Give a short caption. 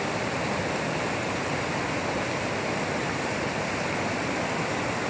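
Fast rocky mountain stream rushing over boulders in white-water rapids, a steady loud rush of water.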